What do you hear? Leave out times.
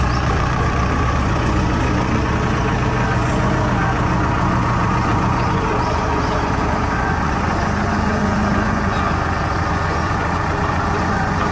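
A large vehicle engine idling steadily, its low note shifting slightly a few times.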